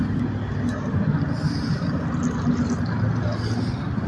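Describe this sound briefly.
A car engine idling with a low steady hum, over the even background noise of an outdoor lot.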